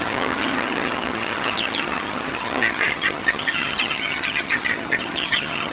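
Birds chirping in the background: many short, quick calls, coming thicker from about two and a half seconds in.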